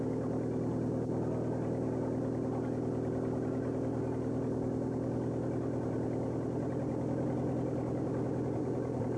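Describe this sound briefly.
An engine running steadily at a low, even speed.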